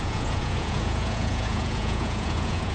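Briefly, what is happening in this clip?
John Deere tractor's diesel engine running steadily while driving, heard from the cab. Its speed shifts a few times.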